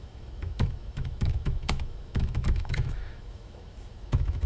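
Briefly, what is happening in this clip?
Typing on a computer keyboard: irregular, quick keystroke clicks with short pauses between bursts of words.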